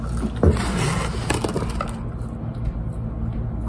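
Wet, squishy eating and food-handling sounds close to the microphone: buffalo chicken wings being handled, dipped in white dip and chewed, with a couple of sharp clicks a little after half a second and about one and a half seconds in.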